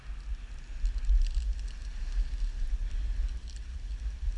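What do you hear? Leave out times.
Dog sled running along a snow trail behind a team of sled dogs, with the camera riding on the sled.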